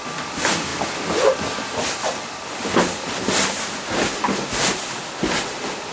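Footsteps going down a flight of stairs, about one step every three-quarters of a second, with some handling rustle.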